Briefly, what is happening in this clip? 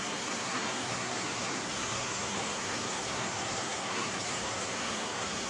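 Rain falling steadily on the leaves and branches of dense forest vegetation: a loud, even hiss without breaks.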